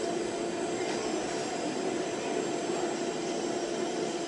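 Steady electric hum of an MRT train, one constant low droning tone over a rumbling background, holding even without starts or stops.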